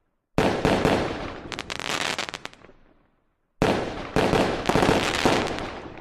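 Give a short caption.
Aerial fireworks shells bursting one after another, each sharp bang trailing off in crackle. The sound cuts off abruptly a few times into short stretches of silence.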